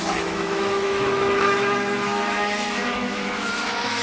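Formula 1 cars' 1.6-litre turbocharged V6 engines running at high revs as several cars race together, their pitches changing in steps, over a hiss of tyre and air noise.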